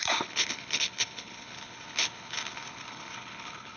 Sound effects > Objects / House appliances
Popping a soda can, with fizzing. Recorded with Dolby On app, from my mobile phone.